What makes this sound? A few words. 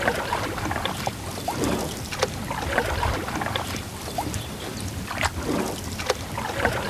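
kayak paddle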